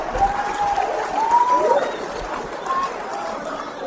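Audience applauding and cheering, with a few whoops, dying down.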